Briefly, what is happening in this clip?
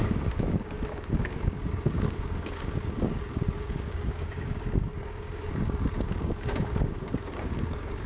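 Adventure motorcycle ridden down a rocky dirt trail: the engine running under an uneven rumble of knocks and rattles as the bike goes over the rough ground.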